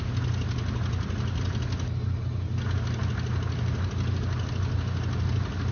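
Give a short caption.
Both radial engines of a PBY Catalina running steadily, a deep drone heard from inside the cockpit, with the port engine on a newly fitted carburettor.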